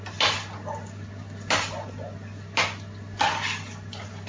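A spoon clinking sharply against a saucepan four times as soup is stirred on the hob, over a steady low hum.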